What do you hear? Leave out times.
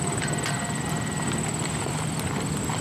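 A horse's hoofbeats trotting on arena footing, over a steady high whine, with faint voices in the background.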